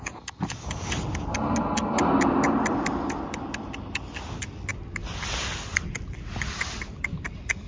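Steady light ticking, about four ticks a second, over a rustling hiss that swells between about one and a half and three and a half seconds in.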